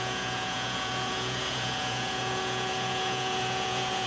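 Water tanker truck running its pump to feed a roof-mounted water cannon spraying a jet: a steady rushing hiss with a constant whine and a low throb pulsing about twice a second.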